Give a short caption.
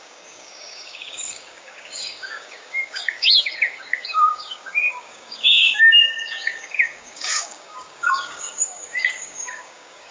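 New Zealand bellbird (korimako) calling.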